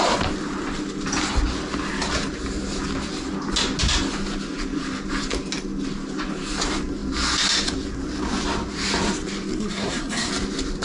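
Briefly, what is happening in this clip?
Handling noises of a neoprene case holding a folding cutting board and fillet knife, worked over an open cardboard box: scattered light rustles and soft knocks.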